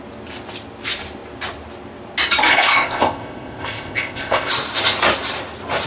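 Kitchen clatter of dishes and utensils being handled: a few light clicks, then a louder clatter about two seconds in, followed by a run of smaller rattles and knocks.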